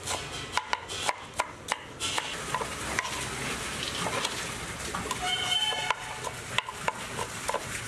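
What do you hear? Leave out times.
Knife chopping fried chicken pieces on a wooden board.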